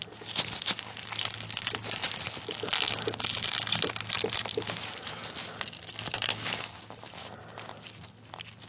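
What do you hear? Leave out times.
Gloved hands squeezing a soy-marinated raw flower crab (ganjang-gejang), giving irregular crackling of shell and wet squelching of meat and roe, with the disposable gloves crinkling.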